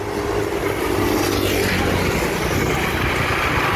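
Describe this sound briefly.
Road traffic passing close.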